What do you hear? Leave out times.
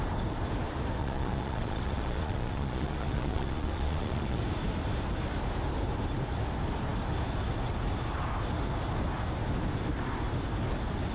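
Steady road noise of a car driving at a constant pace: low tyre and engine rumble with no change in speed, and a faint steady high whine.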